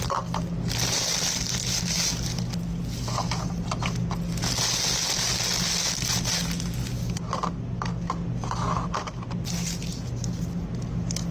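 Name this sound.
plastic bag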